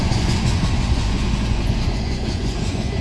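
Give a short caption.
Freight train cars rolling past a grade crossing: a steady rumble of wheels on rail, heard from inside a car.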